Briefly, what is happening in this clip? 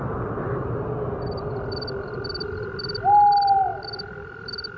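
Dusk insect and frog chorus.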